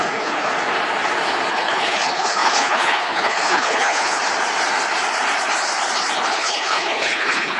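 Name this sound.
model jet engine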